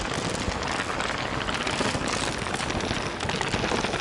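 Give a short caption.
Steady rushing noise with no pitch or rhythm, spread evenly from low to high.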